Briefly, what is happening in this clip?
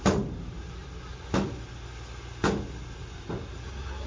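Engines of a dump truck and a small bulldozer running steadily.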